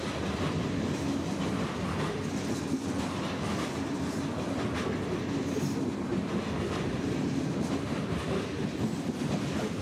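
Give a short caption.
Freight cars rolling past at track speed: the steady rumble and clatter of steel wheels on rail, loud and unbroken throughout.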